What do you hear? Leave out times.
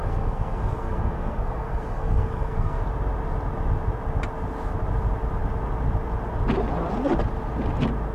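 Car interior while driving on a snow-covered road: steady low rumble of tyres and engine, with a steady hum running under it.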